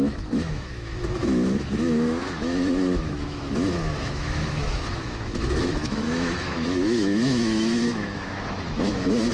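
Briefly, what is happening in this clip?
2011 Yamaha YZ250 two-stroke dirt bike engine being ridden hard.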